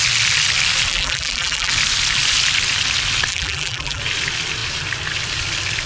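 Chicken pieces frying in hot oil in a frying pan, with a steady sizzle.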